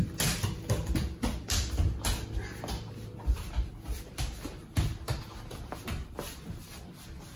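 Scattered light taps and knocks of close handling, close together in the first few seconds and thinning out after, over a faint low hum.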